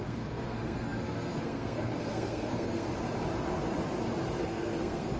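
Hankyu 1000 series electric commuter train running past the platform: a steady rolling rumble of wheels and running gear.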